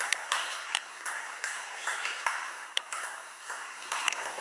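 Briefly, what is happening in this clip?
Table tennis ball clicking off bats and the table in a doubles rally.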